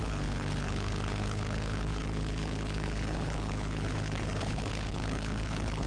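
Motorcycle engine running steadily under way on a mountain climb, heard loud from on board. Its pitch dips briefly near the start, then holds even, and the sound cuts off suddenly near the end.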